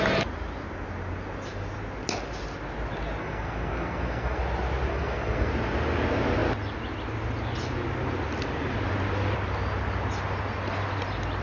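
A cricket bat striking the ball once, a single sharp knock about two seconds in, over steady open-air ambience with a low hum.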